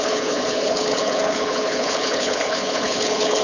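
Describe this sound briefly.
Garden-scale LGB model freight train running on its track: a steady mechanical whine from the locomotive's motor and gears, with the even rolling of many wheels on the rails.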